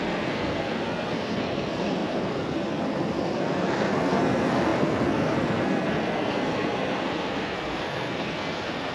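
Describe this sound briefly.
Ocean surf breaking and washing up a sand-and-pebble beach.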